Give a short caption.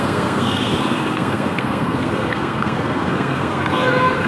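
Steady road traffic: auto-rickshaw, motorbike and car engines passing.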